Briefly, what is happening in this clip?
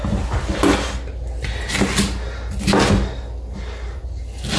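Chef's knife cutting green bell pepper on a plastic cutting board.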